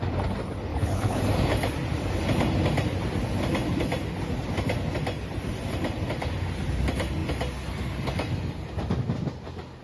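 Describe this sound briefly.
JR Shikoku 2700 series diesel express train passing at speed over a level crossing.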